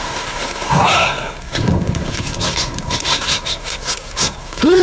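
A short breathy puff about a second in, as a match is blown out, then faint scattered crackling from a small fire. A man gives short wordless hums near the end.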